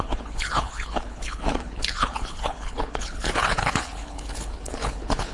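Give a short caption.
Biting and chewing a block of pink-colored shaved ice: a dense, irregular crunching and crackling that goes on without a break.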